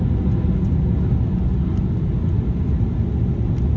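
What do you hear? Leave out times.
Loud, steady cabin rumble of a Boeing 777-300 decelerating on the runway after touchdown, ground spoilers raised, with a faint steady engine whine over it.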